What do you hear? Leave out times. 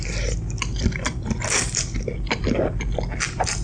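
Close-miked mouth sounds of eating creamy cheese-and-mushroom pasta: slurping in noodles and chewing them with many small, wet, irregular clicks.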